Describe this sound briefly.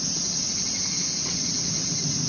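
A dense, steady chorus of summer cicadas: one continuous high-pitched buzzing hiss with no breaks.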